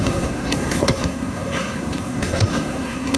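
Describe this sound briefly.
Factory press workstation.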